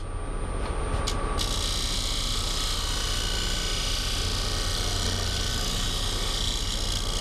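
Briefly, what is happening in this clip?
Woodturning on a running lathe: a steady motor hum with a loud scraping hiss of a tool or abrasive against the spinning wood.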